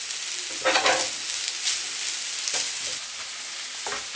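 Rice frying on the plate of a Severin KG 2397 electric teppanyaki grill, with a steady high sizzle. Wooden and metal spatulas scrape and clatter against the plate as the rice is turned, about a second in, again near three seconds and near the end.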